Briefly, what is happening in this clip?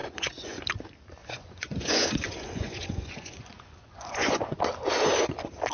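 Close-up chewing and crunching with wet mouth smacks, from a person eating rice and fried fish and pork by hand.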